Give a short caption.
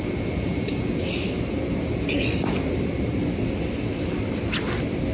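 A few sharp pops over steady outdoor background noise.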